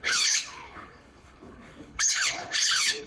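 Porcupines giving short, high-pitched squeaky calls: a brief one at the start, one about half a second in, and two close together near the end.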